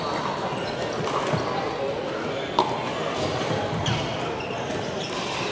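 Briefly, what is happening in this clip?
Busy indoor sports hall: a steady murmur of distant voices with scattered sharp pops of pickleball paddles striking balls on neighbouring courts.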